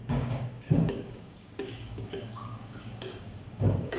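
Metal serving spoon knocking and scraping against an aluminium cooking pot and a ceramic plate while scooping chicken adobo, in a string of separate clanks, the loudest about a second in and another near four seconds.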